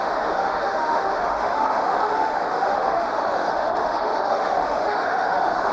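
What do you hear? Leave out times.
A congregation praying aloud all at once: a steady babble of many overlapping voices in which no single voice stands out.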